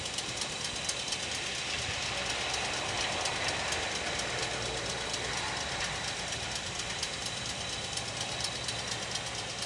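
Standing electric streetcars running their on-board equipment: a steady low hum with a fast, even ticking and a faint high whine, easing off near the end.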